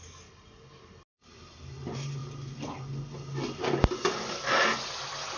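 Aluminium pot lid handled with a cloth and lifted off a pot of frying masala, with a sharp metallic click about four seconds in, over a low steady hum and faint sizzling.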